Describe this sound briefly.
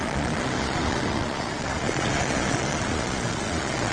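Small waves washing onto a sandy Lake Michigan beach, with a steady rush of wind on the microphone.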